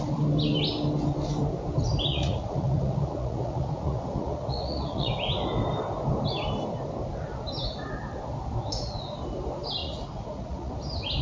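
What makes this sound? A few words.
footsteps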